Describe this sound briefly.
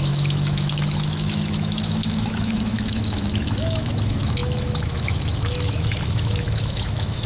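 Garden water fountain trickling and pouring steadily.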